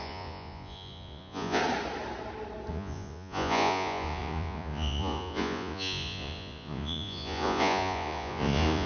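A squash ball being struck by rackets and smacking off the court walls during a rally: sharp, echoing hits every second or two. Short high squeaks, most likely shoes on the wooden court floor, fall in between.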